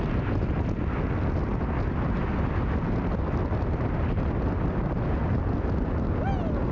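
Strong thunderstorm winds blasting the microphone in a loud, steady rush. A short falling squeak sounds near the end.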